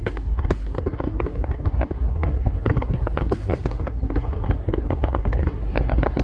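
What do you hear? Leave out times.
Aerial fireworks display.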